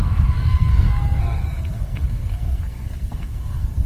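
Outdoor football stadium ambience: a steady low rumble with faint, distant voices from the crowd and field, easing slightly toward the end.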